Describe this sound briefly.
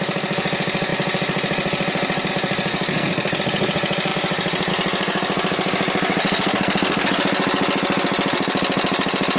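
Wisconsin ABS single-cylinder air-cooled engine running steadily at a constant speed while driving a generator, with an even, rapid pulse.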